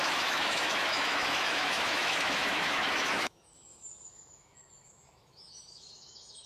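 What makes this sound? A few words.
falling stones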